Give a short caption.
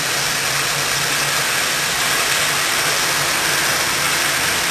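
Model freight train rolling along its track.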